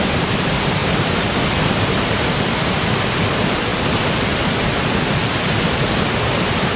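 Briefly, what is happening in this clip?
Waterfall cascading down a rock face into a pool, a steady, unbroken rush of falling water.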